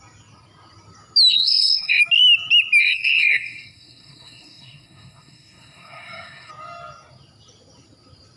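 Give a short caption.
Oriental magpie-robin singing.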